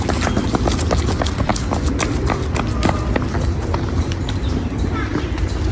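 Running footsteps, a quick, even string of about four steps a second, over a steady low rumble.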